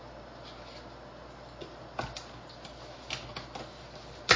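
Light clicks and taps of kitchen items being handled on a counter, scattered from about two seconds in, with one louder sharp knock near the end, over a low steady room hum.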